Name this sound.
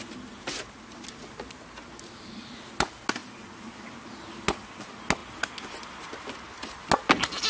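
goat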